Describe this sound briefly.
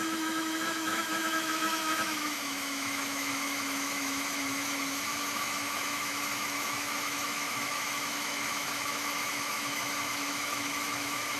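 Vitamix blender motor running on high, blending a thick mix of raw cashews, beans and broth.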